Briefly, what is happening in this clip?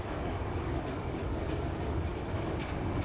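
Freight train tank wagons rolling past on steel wheels: a steady rumble of wheels on the rails, with scattered clicks.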